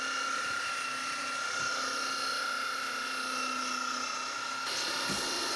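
1200 W electric belt sander running on plywood, a steady high-pitched whine with a lower hum underneath. A few low knocks near the end.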